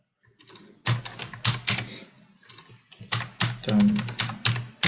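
Typing on a computer keyboard: two short runs of quick keystrokes, the second starting about three seconds in.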